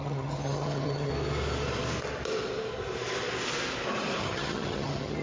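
Elevator machinery: a steady low hum cuts off about two seconds in, with two sharp clicks close together as it stops, followed by a fainter rumble.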